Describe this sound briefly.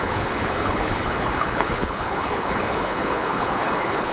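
Muddy floodwater rushing along a street and past parked cars, a steady, unbroken rush of running water.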